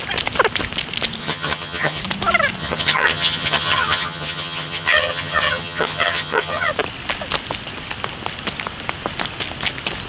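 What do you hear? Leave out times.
Footsteps crunching on a gravel forest path, an irregular run of small clicks.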